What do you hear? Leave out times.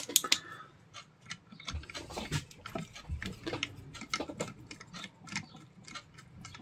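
Small metal parts clicking and clinking against an alternator housing as long through-bolts and washers are slid in and started by hand.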